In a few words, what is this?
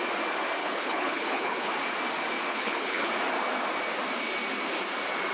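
jet engine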